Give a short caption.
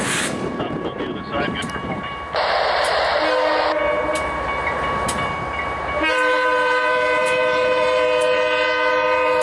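BNSF GE diesel locomotives, an AC4400CW leading, sounding a multi-tone air horn in a series of blasts for a grade crossing.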